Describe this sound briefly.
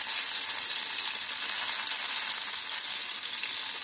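Mustard oil sizzling steadily in a frying pan with chopped tomato, crackling as freshly grated ginger falls into it.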